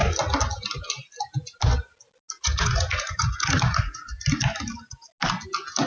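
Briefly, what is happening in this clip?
Typing on a computer keyboard.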